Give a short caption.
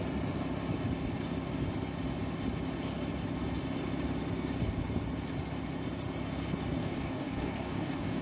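Small portable petrol engine running steadily at one constant speed, never revving up or down.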